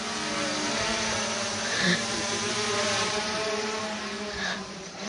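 Small quadcopter drone flying overhead, its propellers making a steady hum that shifts slightly in pitch. The sound cuts off near the end.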